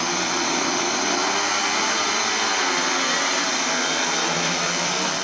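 Several speedway bikes' 500cc single-cylinder methanol engines running at high revs as the bikes race. Their pitch falls about halfway through, then climbs again.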